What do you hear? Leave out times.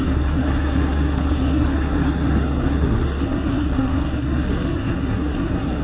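An ATV engine running steadily while riding along a trail.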